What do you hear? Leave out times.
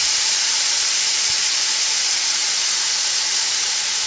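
Chocolate sauce sizzling on a hot sizzler plate.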